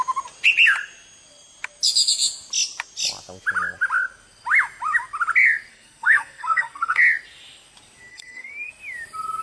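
White-rumped shama singing: a varied run of clear whistled phrases that glide up and down, broken by short pauses. A burst of high, rapid notes comes about two seconds in, and a longer rising-and-falling whistle comes near the end.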